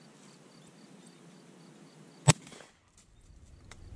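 A single shotgun shot about two and a half seconds in, sharp and loud, followed by a faint click about a second later.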